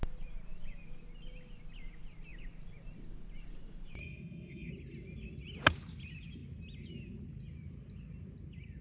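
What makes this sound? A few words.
golf club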